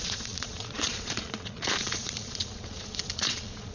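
A handmade paper squishy, a paper shell covered in tape, crinkling as it is squeezed by hand: four sharp crackles with soft rustling between.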